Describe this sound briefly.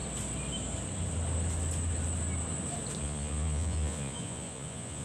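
Steady high-pitched insect drone.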